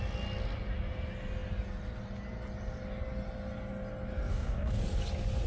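Steady engine drone over a low rumble, held at an even pitch throughout.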